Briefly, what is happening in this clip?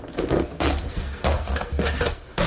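Cardboard box being torn open by hand, its flaps pulled back: a quick irregular run of loud rips, crinkles and knocks.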